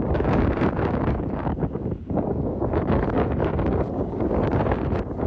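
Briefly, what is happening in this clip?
Wind buffeting a phone's microphone, a loud low rumble that rises and falls in gusts.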